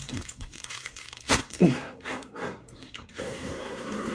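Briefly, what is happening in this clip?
A homemade glove of crinkly packaging material crackling and rustling as it is pulled off a hand.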